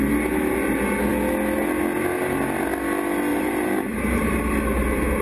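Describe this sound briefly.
Race truck's engine heard from inside the cab, running hard.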